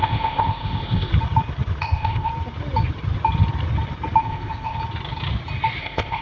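Bells worn by a walking herd of water buffalo and cattle, clinking irregularly two or three times a second over a low rumble.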